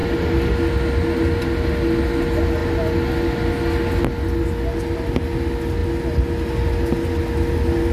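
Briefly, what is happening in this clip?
Steady drone of an airliner cabin while taxiing.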